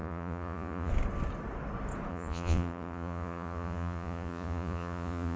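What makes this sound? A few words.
ambience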